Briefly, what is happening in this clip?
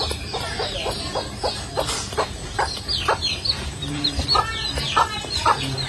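Birds peeping.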